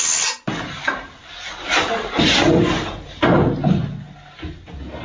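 A heavy bare V6 diesel engine block being lifted and shifted on a wooden table, giving uneven thuds and scraping, with a short loud burst at the very start.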